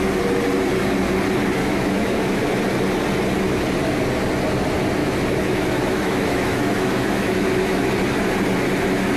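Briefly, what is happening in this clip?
New York City subway R62A train standing at a station platform with a steady hum.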